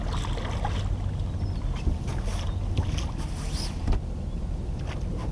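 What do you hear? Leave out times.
Steady wind and water noise around a small aluminium fishing boat, with scattered knocks and splashes while a large blue catfish is fought at the side of the boat.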